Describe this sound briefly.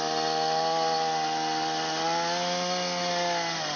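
Petrol two-stroke chainsaw revved up under load and held at high speed, cutting at the front wheel-arch corner of the car.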